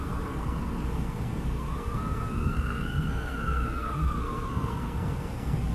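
A wailing siren whose pitch slowly rises and falls, about one cycle every four seconds, over a steady low rumble.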